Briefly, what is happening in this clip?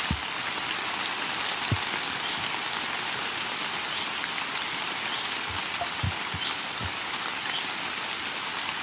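Steady hiss of rain falling, with scattered faint clicks and knocks.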